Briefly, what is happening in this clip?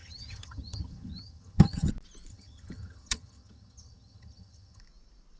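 Fishing tackle handled on a kayak.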